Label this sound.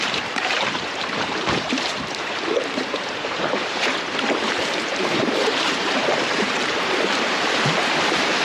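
river water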